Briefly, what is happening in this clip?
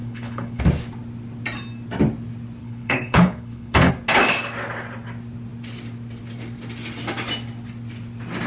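Glassware and dishes clinking and knocking on a kitchen counter as a glass is set out for ice water.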